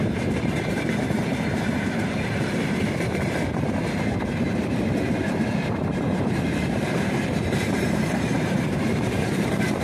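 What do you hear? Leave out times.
3ES5K Ermak electric freight locomotive approaching and passing at speed.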